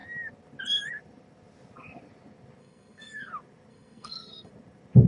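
Two-and-a-half-week-old kittens mewing: about five short, thin, high-pitched mews, each rising and falling in pitch, spread a second or so apart. Near the end come two louder low bumps.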